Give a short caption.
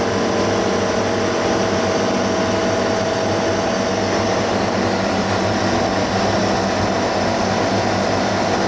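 Polarizer film laminating machine running.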